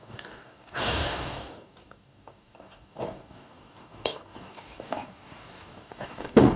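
A cardboard shipping box being handled and moved: a brief rustling scrape about a second in, several light knocks, and a heavier thump near the end.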